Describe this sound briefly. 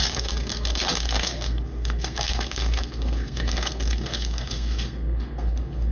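Foil wrapper of a Topps baseball card pack crinkling and tearing as it is ripped open and the cards are slid out.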